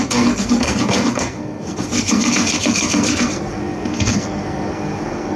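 Dry granulated sugar rasping against the bottom of a stainless steel saucepan as the pan is swirled by hand. It comes in two rounds of about a second and a half each, with a short third about three and a half seconds in. This is the first stage of dry caramel: the sugar is only just starting to melt at the edge of the pan.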